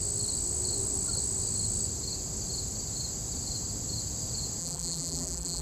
Queeny Park Fox Run Trail, St. Louis, Missouri, USA - Queeny Fox Run Trail
Missouri, United States, August 2022